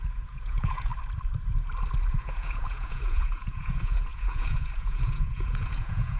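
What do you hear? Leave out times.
Sea water gurgling and sloshing over a steady low rumble, with a few scattered clicks and knocks.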